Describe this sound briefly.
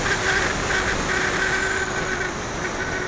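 Wind rushing over a keychain camera on a radio-controlled glider in flight.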